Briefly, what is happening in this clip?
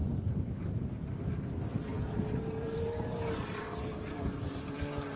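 55%-scale Yak 54 model aircraft in aerobatic flight, its hand-built 500cc flat-four engine and propeller running steadily at high power.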